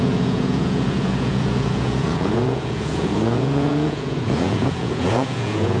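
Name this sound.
car engine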